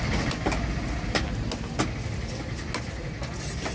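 Heavy cleaver chopping through a large trevally (kannadi parai) into steaks, knocking sharply onto a wooden chopping block about eight times at an uneven pace. A steady low rumble runs underneath.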